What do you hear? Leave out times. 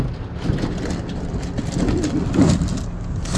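Rummaging in a metal dumpster: cardboard boxes and bagged items shifted and pulled about, with irregular knocks, scrapes and crinkling.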